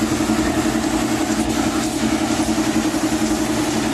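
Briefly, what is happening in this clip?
Air compressor running steadily, with a low hum, under the hiss of a gravity-feed spray gun spraying finish.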